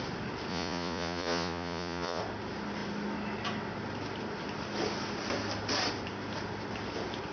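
Handling noises while a flexible solar panel is unpacked from its cardboard box: two sharp clicks about a second and a half and two seconds in, lighter ticks after, and a brief crinkle of packaging near the end, over a steady low hum.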